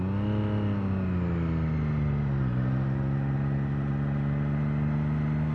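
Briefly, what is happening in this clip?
Triumph Street Triple 765 RS's three-cylinder engine under way from the rider's seat.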